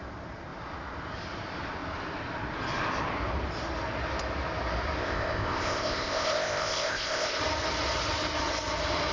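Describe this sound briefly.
Freight train of tank cars rolling past.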